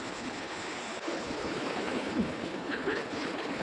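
Steady rushing of a fast-flowing river, slightly louder from about a second in, with faint voices in the second half.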